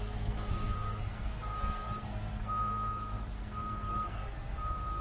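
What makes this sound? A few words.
backup alarm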